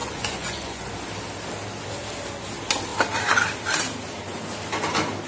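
Kitchen utensils clinking and knocking: a metal spatula and steel pots and pans handled on a gas stove top, with light knocks scattered irregularly through, some in quick little clusters, over a faint steady hum.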